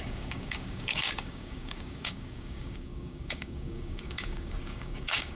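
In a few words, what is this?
revolver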